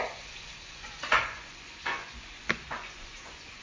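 Several sharp knocks and clatters of kitchen utensils and cookware, the loudest about a second in, over the steady sizzle of cubed potatoes frying in a pan on a gas burner.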